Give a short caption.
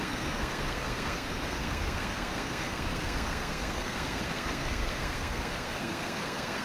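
Steady rush of the Brooks River's flowing water. A few low rumbles rise over it.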